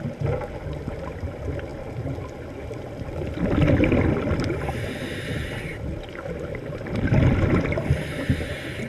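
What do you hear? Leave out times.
Scuba diver's regulator breathing heard underwater.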